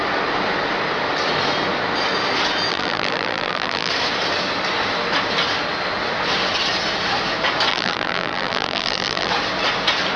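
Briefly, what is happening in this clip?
Barrier wire mesh welding machine running.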